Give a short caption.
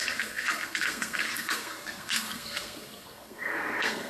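Rapid small clicks and taps of a solid state drive and its plastic mounting bracket being handled and fitted with a screwdriver.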